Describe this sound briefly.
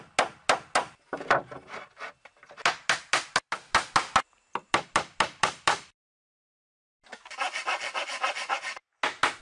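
Hatchet used as a hammer, driving nails into old wooden planks.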